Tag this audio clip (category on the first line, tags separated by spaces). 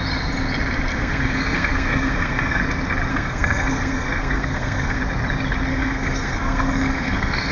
Soundscapes > Nature
natural-soundscape field-recording nature modified-soundscape sound-installation weather-data raspberry-pi soundscape phenological-recording alice-holt-forest data-to-sound Dendrophone artistic-intervention